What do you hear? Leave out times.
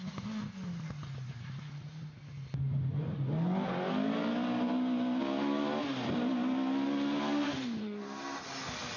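Rally cars at racing speed. First a BMW E30 M3's four-cylinder engine revs hard, its pitch climbing and dropping with each gear change. After a sudden cut, a Ford Escort Mk2 rally car's engine builds up and revs through its gears in the same way as it approaches and passes.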